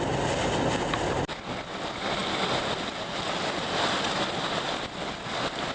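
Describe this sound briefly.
Hurricane Delta's wind and driving rain.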